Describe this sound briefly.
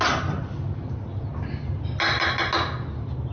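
A metal ladle clinking against a stainless steel bowl.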